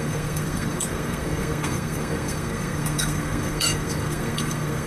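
A metal spoon clinking once sharply against a ceramic plate about three and a half seconds in, with a few faint cutlery clicks over a steady low hum.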